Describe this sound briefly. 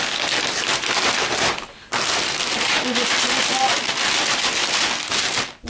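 Plastic poly mailer bag crinkling and rustling as it is handled and pulled open.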